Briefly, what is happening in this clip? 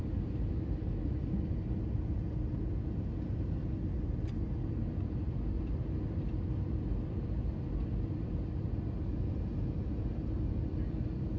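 Airbus A320 cabin noise at a window seat beside the wing: the steady low rumble and hiss of the jet engine and airflow during the descent on final approach.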